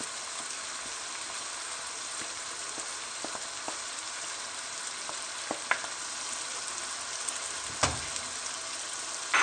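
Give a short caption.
Onions frying in hot oil in a non-stick pan, sizzling steadily.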